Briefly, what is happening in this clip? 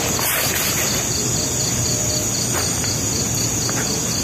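Night insects chirring steadily: a constant high-pitched buzz with a rapidly pulsing trill beneath it. A few soft clicks and knocks come from camp gear being handled.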